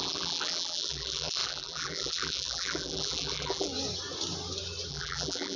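A flock of Madrasi domestic pigeons cooing, over a low steady hum, with a few sharp clicks about one and a half and two and a half seconds in.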